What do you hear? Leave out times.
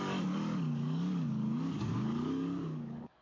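Rock crawler buggy's engine revving hard under load on a steep dirt ledge, its pitch rising and falling again and again with the throttle.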